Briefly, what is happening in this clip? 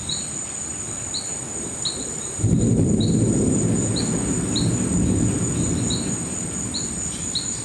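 Thunder rumbling from a nearby lightning storm.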